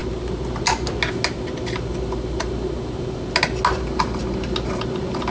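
A few faint, irregular light clicks and taps: fingers handling a Mac mini's cooling fan and seating its small screws.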